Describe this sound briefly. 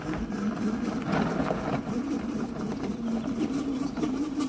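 Electric-converted quad ATV driving on a dirt trail.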